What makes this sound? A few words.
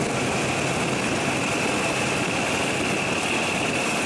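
diesel locomotive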